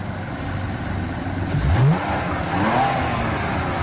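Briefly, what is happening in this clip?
2016 Porsche Macan Turbo's 3.6-litre twin-turbo V6 revved again and again in Sport Plus mode while standing still, heard at the open engine bay.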